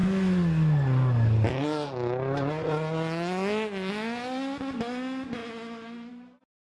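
BMW Compact rally car's engine at full race pace: the engine note falls as the car slows for a corner, then rises and falls repeatedly as it is revved through the bend. The sound cuts off abruptly about six seconds in.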